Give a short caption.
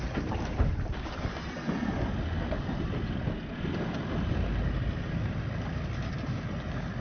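A four-wheel-drive ute towing a heavy off-road caravan crawling past over a rocky, sandy track: engine running, tyres grinding over rock and sand.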